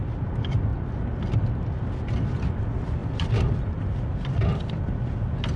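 Two pipe wrenches turning a threaded gas pipe nipple into a furnace gas valve: a few scattered metallic clicks and knocks over a steady low rumble.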